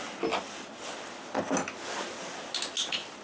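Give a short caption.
Metal engine parts and hand tools being handled, clinking and knocking in an irregular series.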